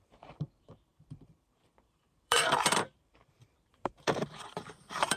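Aluminium mess-kit plate set down on a metal table with a short clatter about two and a half seconds in, a sharp click a second later, then scraping and rubbing as a damp wipe is worked around the plate's rim.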